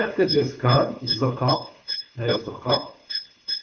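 Satellite receiver's signal-meter beep: a short high beep repeating evenly, about two and a half times a second. It sounds because the tuner is locked onto a transponder with good signal, and the beep grows stronger as the signal does.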